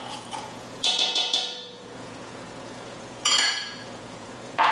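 Metal butter knife tapping and clinking on metal while tomato paste is scraped and knocked off it: a quick run of five or six sharp ringing taps about a second in, then single clinks at about three and a half and nearly five seconds.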